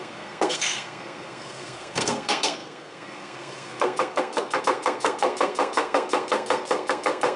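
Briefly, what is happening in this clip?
Fast knife chopping.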